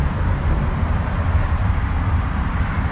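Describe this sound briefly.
Diesel engine of an International 7600 dump truck idling steadily with a low rumble.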